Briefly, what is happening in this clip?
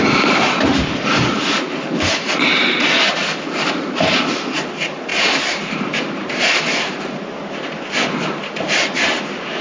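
Hands rubbing and handling a felt-upholstered pressboard panel: irregular scraping rustles of the felt with scattered light knocks.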